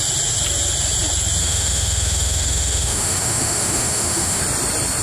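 Insects chirring steadily in a high, even drone. The sound shifts about halfway through, and a low rumble underneath drops out at the same point.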